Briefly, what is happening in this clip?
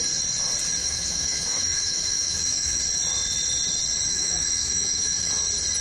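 Rainforest insects such as cicadas and crickets droning in several steady high-pitched tones.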